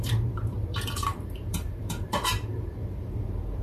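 A few short clicks and wet taps in the first two and a half seconds, the loudest about halfway through, as a metal spoon works among beef pieces on wet rice in a pan. A low steady hum runs beneath.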